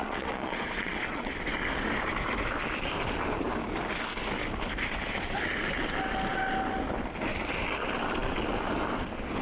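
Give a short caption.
Mountain bike rolling over a snowy trail.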